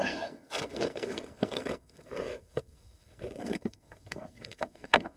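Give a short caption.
Metal jaws of a jump starter's negative jumper clamp scraping and clicking against steel as it is moved and clamped on to find a good ground.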